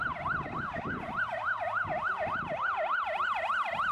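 Fire engine's siren on a fast yelp, its pitch sweeping up and down about four times a second, over a low rumble.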